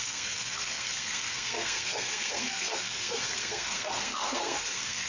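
Small black puppy making a run of short, soft vocal noises while it paws at and climbs on a baby, the loudest a little after four seconds in, over a steady hiss.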